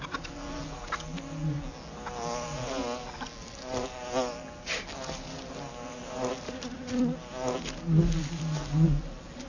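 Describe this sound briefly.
African honeybees buzzing as they fly around and over their broken-open comb, several at once, the pitch wavering as single bees pass close. Defensive bees stinging at a raiding honey badger, with scattered short clicks underneath.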